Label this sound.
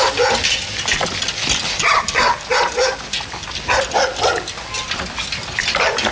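dog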